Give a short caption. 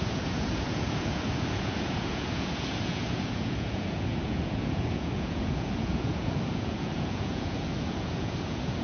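Ocean surf breaking and waves washing up a sandy beach: a steady rushing hiss that swells slightly now and then.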